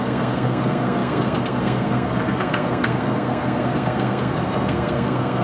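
Steady low mechanical hum, an even drone with no change in pitch, with scattered faint clicks above it.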